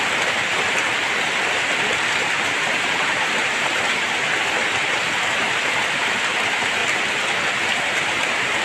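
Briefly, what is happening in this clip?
Heavy rain falling steadily on trees, a straw stack and a wet dirt yard, an even hiss.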